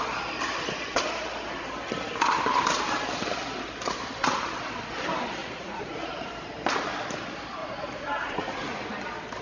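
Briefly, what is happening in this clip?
Pickleball paddles striking a plastic ball in a rally: sharp pops at irregular intervals, over a background of chatter in a large indoor hall.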